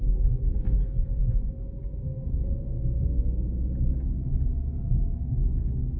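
A car driving on city streets: a steady low road and engine rumble, with a faint whine that slowly dips and then rises in pitch and a light knock about half a second in.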